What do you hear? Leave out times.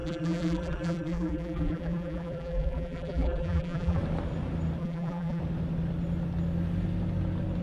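4x4 pickup truck engine running steadily under load as it drives over a rough, bumpy off-road track, heard from inside the cab.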